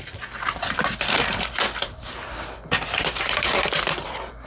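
Hands unpacking a rubber-banded cardboard bundle of plastic-wrapped graded comic slabs: irregular crinkling of plastic wrap and cardboard, with scattered sharp clicks.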